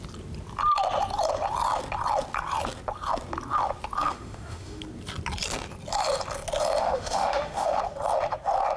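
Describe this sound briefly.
Chewing and crunching amplified through a handheld megaphone, sounding loud and tinny in rapid, uneven bursts.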